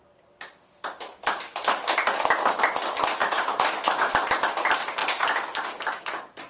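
Audience applauding: many hands clapping, starting about half a second in and dying away near the end.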